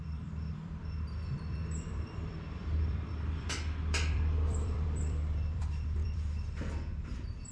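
Two sharp metallic clicks about half a second apart, steel forceps knocking on a stainless-steel table, over a steady low hum; a few softer knocks and scrapes on the table near the end.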